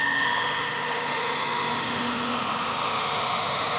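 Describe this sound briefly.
Align T-Rex 600 radio-controlled helicopter flying, a steady high whine from its motor and rotors that drifts slightly in pitch.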